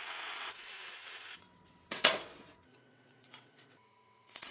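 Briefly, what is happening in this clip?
Steel plate being worked.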